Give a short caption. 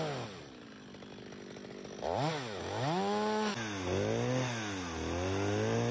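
Petrol chainsaw cutting through a coconut palm, its two-stroke engine revving up and bogging down again and again under load.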